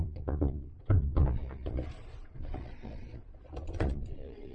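Irregular metallic clicks and knocks from a drill and a homemade plusnut-setting tool (screw, wrench and angle bracket) against a van's sheet-metal wall, with a sharper click about four seconds in. The drill motor starts to run right at the end as it begins turning the screw to set the plusnut.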